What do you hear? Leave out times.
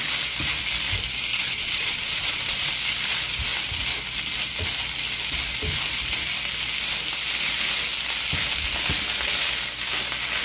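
Rice frying in a nonstick skillet with a steady sizzle, while a silicone spatula stirs it with soft scrapes and taps against the pan.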